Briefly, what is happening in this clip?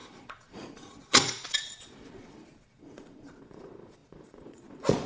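Metal hand tools clinking and clanking against an engine as its sensors are unbolted: scattered light clicks and knocks.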